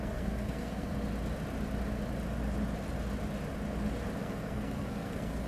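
Steady low hum of a large hall's room tone.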